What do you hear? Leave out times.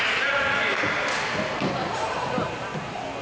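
Indoor badminton play: sharp knocks of rackets hitting the shuttlecock and a brief squeak of a shoe on the court floor, under spectators' talk.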